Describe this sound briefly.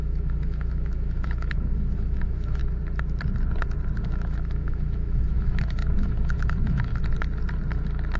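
Rain pattering on a parked car, heard from inside, as scattered light clicks over a steady low hum from the car.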